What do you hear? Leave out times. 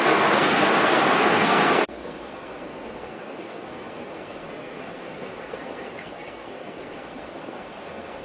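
Shallow river running fast over rocks: a steady hiss of rushing water.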